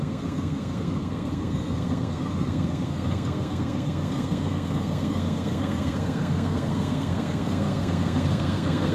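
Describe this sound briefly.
Yanmar YH850 rice combine harvester running steadily while harvesting, its engine drone growing gradually louder as the machine comes closer.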